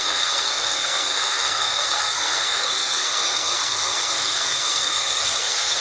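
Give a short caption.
Vertical band sawmill blade cutting lengthwise through a log as it is fed along the table: a loud, steady, high whining hiss with a constant high tone.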